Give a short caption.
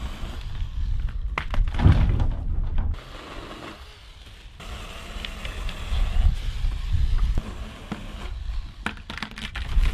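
Greenworks battery pole saw and a handheld battery chainsaw cutting dry walnut wood in bursts, with knocks and cracks of wood. The saw's motor starts and stops several times.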